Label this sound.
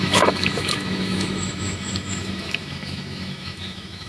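wet soil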